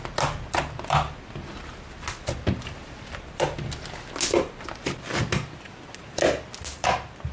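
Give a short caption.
Thick homemade slime being kneaded, stretched and poked by hand, giving irregular sharp clicks and pops of trapped air.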